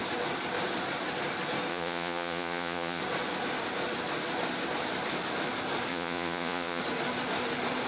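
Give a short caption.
Single-piece wet wipes packing machine running.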